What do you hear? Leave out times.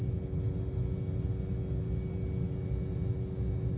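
Cabin noise inside an Embraer 170 airliner in flight: a steady, loud rumble of its turbofan engines and the airflow.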